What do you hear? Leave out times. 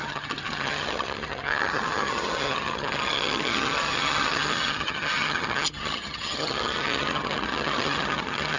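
Sur-Ron Ultra Bee electric dirt bike ridden over a leaf-strewn woods trail: tyre and trail noise with wind on the microphone.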